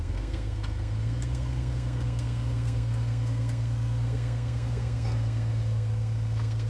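Rock-crawling Jeep Cherokee XJ's engine pulling under load as it climbs over boulders; the revs step up about a second in and then hold steady.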